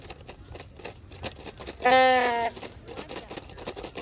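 A man's drawn-out shout across the pitch, one call held for under a second about two seconds in, with a steady high whine underneath.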